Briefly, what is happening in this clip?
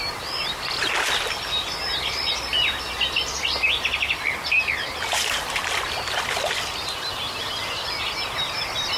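Several birds chirping and trilling together in a continuous dawn-chorus-like chatter.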